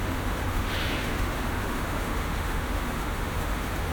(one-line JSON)
{"title": "Athens, Metropolitan hotel - hotel yard", "date": "2015-11-06 09:57:00", "description": "(binaural) ambience of the hotel yard. a place meant to relax near a fountain in the back of the hotel. but there is a lot of traffic noise trapped here from a nearby expressway as well as from air conditioning units. it was rather impossible to relax and have a quiet conversation. (sony d50 + luhd pm-01)", "latitude": "37.94", "longitude": "23.70", "altitude": "9", "timezone": "Europe/Athens"}